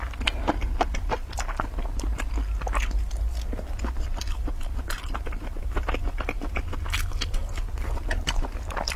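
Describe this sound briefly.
Close-miked eating of sausages and noodles.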